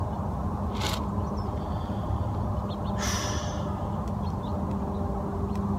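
Outdoor background with a steady low hum and faint bird calls, with two short breathy sounds from a cigarette smoker, about a second in and again around three seconds in.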